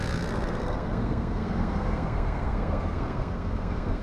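Honda ADV scooter's single-cylinder engine running while riding in city traffic and picking up a little speed, under a steady rush of road and wind noise.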